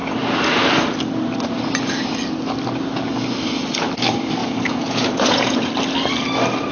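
Eating sounds: a metal fork clinking and scraping on a ceramic plate, with wet mouth and chewing noises over a steady low hum. A few sharp clinks stand out, the loudest about five seconds in, and the sound cuts off suddenly at the end.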